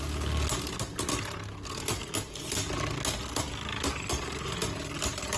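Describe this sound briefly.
Two Beyblade Pro Series spinning tops, Fafnir and Valtryek, circling and clashing in a plastic stadium.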